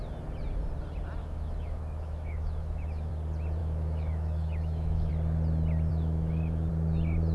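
Light single-engine propeller airplane droning steadily in flight, growing louder toward the end. Many small birds chirp in quick, high calls throughout.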